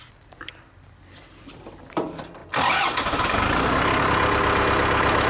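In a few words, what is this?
tractor engine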